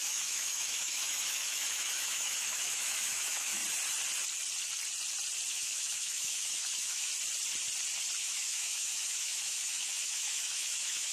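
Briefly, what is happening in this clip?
Whole marinated chicken frying in hot oil in a pan.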